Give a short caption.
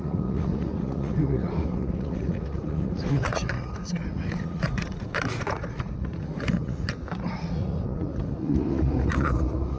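Scattered clicks and knocks of gear being handled on a plastic kayak, including a yellow plastic measuring board set out for a fish, over a steady low rumble.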